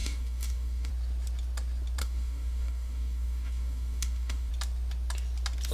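Stylus tapping and scratching on a tablet screen during handwriting: a run of faint, irregular clicks over a steady low hum.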